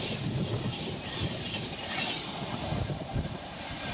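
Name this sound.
train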